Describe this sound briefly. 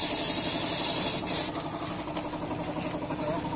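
Airbrush spraying paint in on-and-off hissing bursts, some long and some quick and short, over the steady hum of an air compressor running.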